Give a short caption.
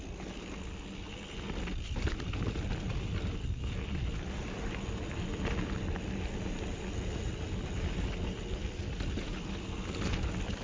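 Mountain bike rolling along a dirt trail: a steady rushing noise of tyres on dirt and rock with wind on the camera microphone, broken by a few brief knocks over bumps.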